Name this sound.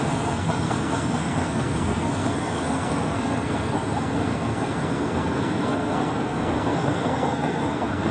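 model train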